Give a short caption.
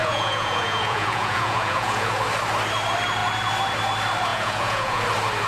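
Emergency-vehicle sirens sounding together: a slow rising-and-falling wail and a faster, rapidly repeating yelp, over a steady low hum.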